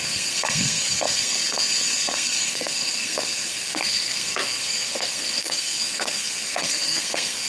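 Footsteps on a hard walkway, about two steps a second at an even walking pace, over a steady high chorus of night insects such as crickets.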